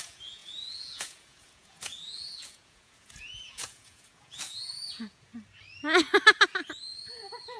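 Several short, high calls that rise and then fall, about one every one to two seconds, some led by a sharp click. Just after six seconds in comes a louder, quavering call, lower and fuller in tone.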